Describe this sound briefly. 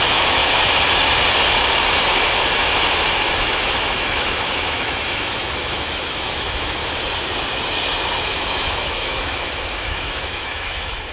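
Long freight train of covered and tarped wagons rolling past behind a BB 26000 electric locomotive.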